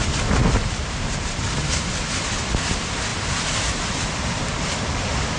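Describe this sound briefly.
Storm wind gusting against a dome tent, the tent fabric rustling and flapping in a steady rush of wind.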